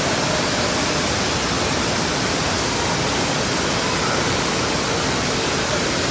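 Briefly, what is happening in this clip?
Steady rush of falling water from water-park play fountains, including a mushroom-shaped fountain pouring a ring of water into a shallow pool.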